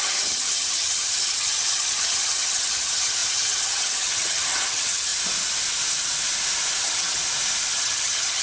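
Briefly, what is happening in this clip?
NSWGR 38 class 4-6-2 Pacific steam locomotive 3801 standing in steam, with a loud, steady hiss of escaping steam.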